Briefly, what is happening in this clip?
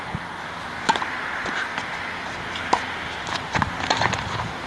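Tennis rally.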